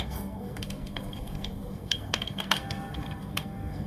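Plastic marble-run track pieces and building bricks clicking and knocking as they are handled and fitted together, with a few sharper snaps a little past the middle and a short ringing note just after them.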